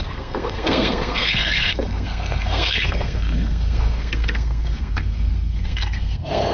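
A hooked largemouth bass splashing at the surface, in several bursts over the first three seconds, as it is hauled to the bank, then flopping on the grass, over a steady low rumble.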